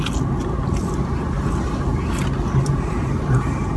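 A person chewing a mouthful of food, with faint, scattered wet mouth clicks, over a steady low hum inside a car.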